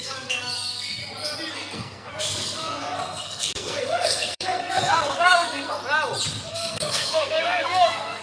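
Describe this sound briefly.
Sounds of a youth basketball game in a gymnasium: the ball bouncing on the hardwood and players and spectators calling out.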